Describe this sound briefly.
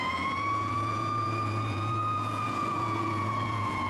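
Fire truck sirens: a wail that winds up quickly and slowly falls, again and again.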